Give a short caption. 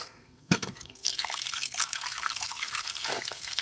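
Water from a hose pouring and splashing over raw eggs in a steel bowl.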